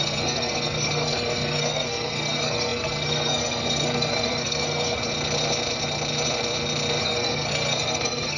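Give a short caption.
South Bend Model A lathe running under power while its cutting tool takes a final facing pass across a steel nut: a steady machine hum and whine with a regular low pulse.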